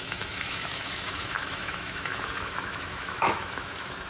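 Vegetables and ground pork sizzling steadily in a frying pan while a wooden spatula stirs them, with light clicks and one louder knock of the spatula about three seconds in.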